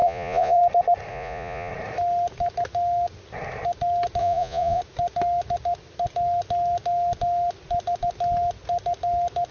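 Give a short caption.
Morse code (CW) on a small QRP shortwave transceiver: a single beeping tone keyed on and off in dots and dashes, over a faint receiver hiss.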